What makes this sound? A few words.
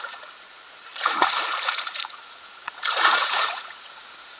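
fish splashing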